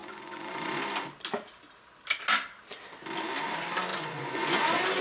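Heavy-duty leather sewing machine stitching through a thick, layered leather sheath. It stops about a second in, a single sharp click sounds in the pause, and then the machine starts stitching again and runs on, getting louder.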